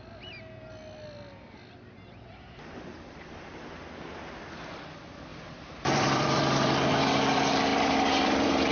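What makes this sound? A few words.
helicopter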